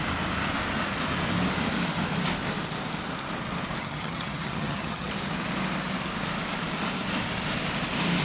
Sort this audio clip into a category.
Sound effects > Other